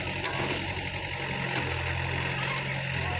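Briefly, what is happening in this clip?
Caterpillar E70B hydraulic excavator's diesel engine running with a steady low drone while the machine works its arm and tracks through pond mud.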